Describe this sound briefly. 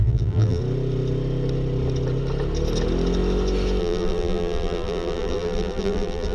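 Polaris RZR RS1's 999 cc twin-cylinder engine under way.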